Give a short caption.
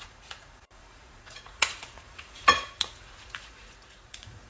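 Kitchen tongs and food knocking and clicking against a glass serving bowl as boiled corn cobs and cooked lobsters are plated: about a dozen irregular knocks.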